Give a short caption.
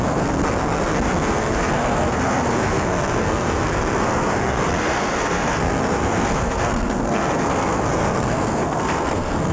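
Steady, loud rushing noise from a racing radio-controlled car's onboard camera microphone: wind buffeting the mic and the car's drivetrain at speed.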